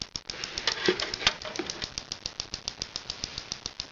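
Radio-frequency impulse jammer running, giving a fast, even clicking of about nine clicks a second, with a couple of louder knocks about a second in.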